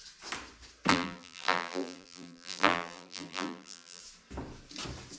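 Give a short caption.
Irregular knocks, bumps and scrapes of MDF panelling boards being handled and pushed into place against a wall, in a small, echoing room.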